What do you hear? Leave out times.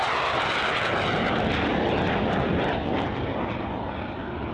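Douglas A-4 Skyhawk jet on a high-speed pass.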